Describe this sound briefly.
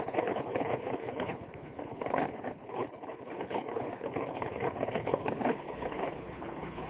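Motor scooter engine running while it is ridden over a rough, stony dirt road, with frequent knocks and rattles from the bumps.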